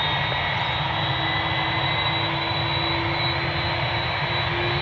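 Airbus A330-200's twin jet engines running at low power as the airliner taxis, a steady high whine over a low rumble.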